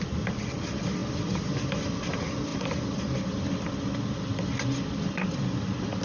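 A spatula stirring crumbly cookie dough in a plastic bowl: soft scraping with a handful of light clicks as it knocks against the bowl, over a low steady hum.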